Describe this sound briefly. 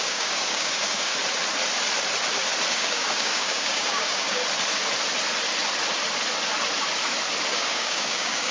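Small waterfall cascading over rocks: a steady rushing hiss of falling water.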